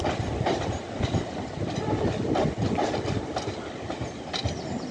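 Train running on the line, its wheels clattering with irregular sharp clicks and knocks over rail joints above a steady rumble.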